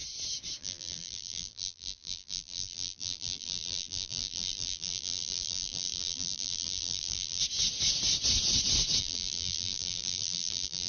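Rhythmic rattling, about five short strokes a second, fading in and growing steadily louder.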